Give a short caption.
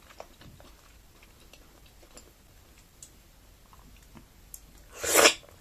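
Eating sounds: soft chewing and lip smacks.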